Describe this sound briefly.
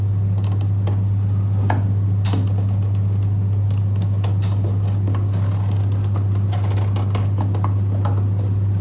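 Vaillant VCW 194/4-5 gas combi boiler starting up.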